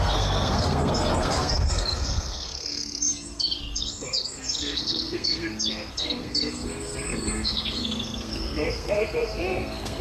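A loud rushing noise fades out over the first two to three seconds, giving way to birdsong: many quick high chirps and falling notes. Low held tones come and go under the birds from about the middle on.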